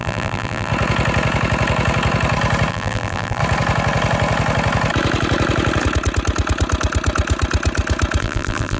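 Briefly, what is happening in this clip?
Single-cylinder, water-hopper-cooled diesel engine starting and quickly settling into a steady run with a fast, even beat. It is driving an irrigation tubewell pump.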